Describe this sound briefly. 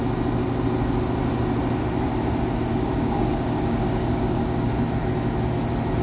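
Mercedes-Benz OM 457 LA 12-litre inline-six turbo diesel of a Conecto G articulated city bus running steadily at cruising speed, heard from inside the passenger cabin with road noise.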